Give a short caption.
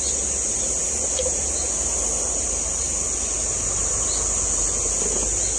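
Steady insect chorus.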